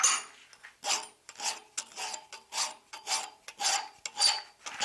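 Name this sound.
file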